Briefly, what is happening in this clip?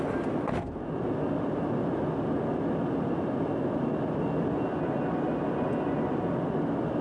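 Steady low rumble of an approaching diesel freight train still out of sight.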